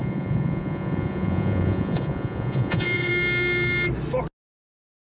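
Steady low rumble of a car's engine and road noise heard from inside the cabin. About halfway through, a single held horn-like tone sounds for about a second. Near the end the sound cuts out to silence.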